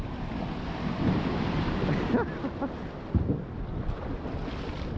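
Surf breaking and washing along the hull of a small dinghy, with wind buffeting the microphone; the rush of water is heaviest in the first couple of seconds.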